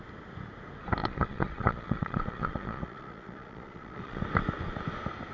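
Waves breaking and washing over a rock ledge, with wind on the microphone. Two runs of quick sharp clicks come through, one starting about half a second in and a shorter one near the end.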